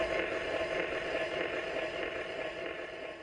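Surface hiss of a spinning gramophone record after the tune has stopped, fading out gradually.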